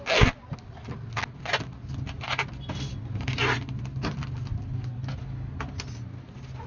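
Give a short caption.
Clear packing tape being pulled off its roll in short, sharp rips and wound around a bubble-wrapped motorcycle rear shock absorber, with the plastic wrap crinkling.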